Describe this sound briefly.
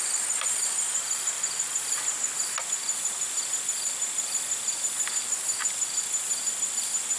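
Insects trilling steadily with a high, fast, even pulsing, with a few sharp clicks scattered through.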